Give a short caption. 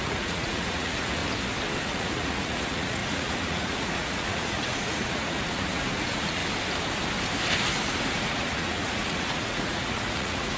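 Steady heavy rain falling and pattering on hard surfaces, an even hiss throughout.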